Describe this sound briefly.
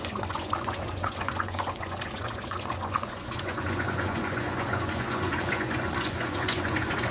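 Steady running, trickling water, dotted with small clicks.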